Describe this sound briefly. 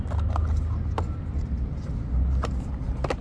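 Camera box packaging being handled: a few short sharp clicks and taps over a low steady rumble.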